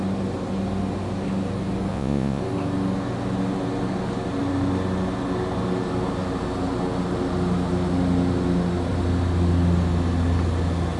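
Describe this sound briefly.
Steady low hum of powered-up industrial machinery.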